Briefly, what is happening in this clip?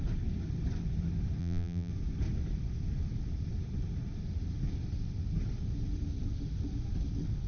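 Heritage railway passenger carriage running along the track, heard from its window: a steady rumble of wheels on rails with scattered clicks as the wheels pass over rail joints.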